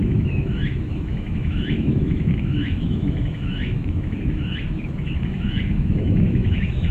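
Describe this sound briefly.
A bird calling over and over.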